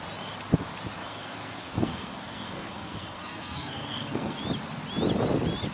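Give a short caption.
Sandhill crane colts peeping.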